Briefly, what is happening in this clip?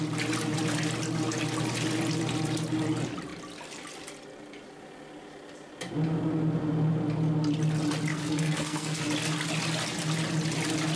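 Kuppet twin-tub portable washer's wash tub agitating a load of rug and towels: the agitator motor hums under loud churning, splashing water.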